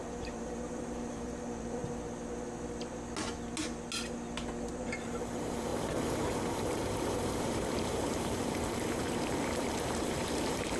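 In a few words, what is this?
simmering liquid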